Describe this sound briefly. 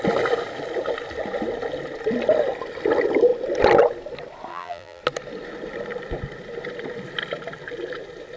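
Muffled underwater gurgling and bubbling of a swimmer moving through pool water, heard through a submerged action camera, with a steady faint hum and a few sharp clicks.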